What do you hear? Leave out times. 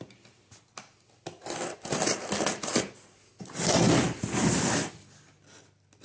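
Packing tape being ripped off a cardboard shipping box and its flaps pulled open: a string of tearing and rustling noises with short pauses between them.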